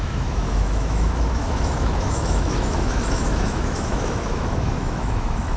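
Street ambience: a steady rumble of road traffic.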